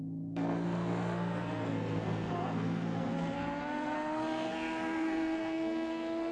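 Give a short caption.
Several sportbike engines racing past at high revs, their pitch climbing and dropping back as the riders shift up through the gears, with overlapping bikes at different pitches.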